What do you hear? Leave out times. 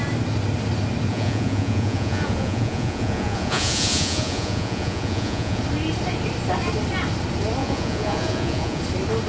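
Cummins ISL9 diesel engine of a 2011 NABI 40-SFW transit bus running with a steady low rumble, heard from inside the bus.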